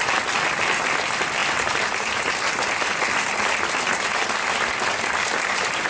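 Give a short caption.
Audience applauding steadily and loudly.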